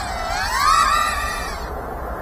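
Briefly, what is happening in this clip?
Tiny 1S quadcopter with 2-inch props flying, its motors whining and wavering up and down in pitch as the throttle changes.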